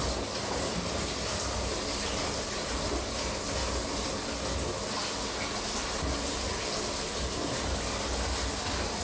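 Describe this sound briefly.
A steady hiss with a few faint knocks.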